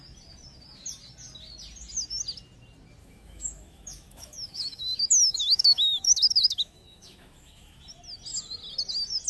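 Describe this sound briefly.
Cikrak daun (pare-pare) songbird singing.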